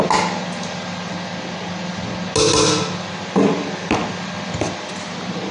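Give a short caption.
A spoon knocking and scraping against a metal stockpot as food is dished out.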